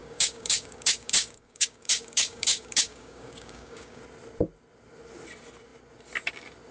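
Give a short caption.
Hand spray bottle misting water over unbaked mooncakes.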